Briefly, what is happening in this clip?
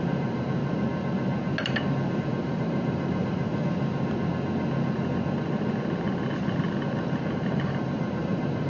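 A steady low hum.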